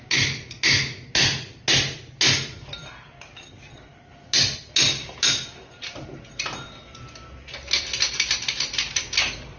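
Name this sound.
hammer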